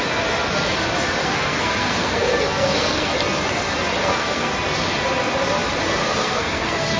Palác Pardubice, Pardubice, Česko - Palác Pardubice
Recorded as part of the graduation work on sound perception.